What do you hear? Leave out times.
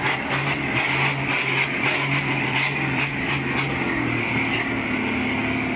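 Nissan Navara pickup's engine pulling under load at low speed, towing an Isuzu Forward truck out of mud on a tow strap; the engine note comes and goes with the throttle. Scattered knocks and rattles from the vehicles jolting over the rough track.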